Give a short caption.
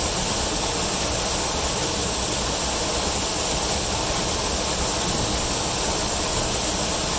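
Waterfall heard close up, water falling onto rocks and splashing into a pool in a steady, even rush.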